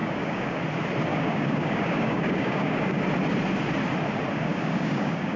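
Sea waves breaking and washing over a rocky shore: a steady rushing surf that swells a little around the middle.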